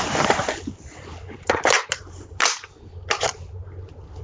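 AR-15 rifle being made ready: a rustle, then about six short, sharp metallic clacks from about one and a half seconds in, as a magazine is seated and the charging handle is worked to chamber a round.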